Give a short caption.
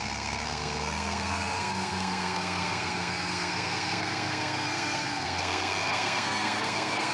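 John Deere tractor's diesel engine rising in pitch as the rig pulls away with two trailers in tow.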